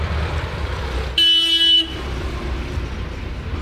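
A vehicle horn honks once, a steady tone lasting a little over half a second, about a second in, over a low steady rumble of traffic.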